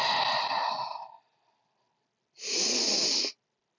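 A person's deep, audible breathing close to the microphone: one long breath lasting over a second, then a shorter breath near the end. It is slow, deliberate yoga breathing in child's pose.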